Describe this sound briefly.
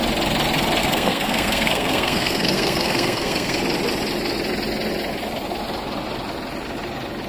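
Diesel engine of a steel-drum road roller running steadily as it compacts loose stone chips.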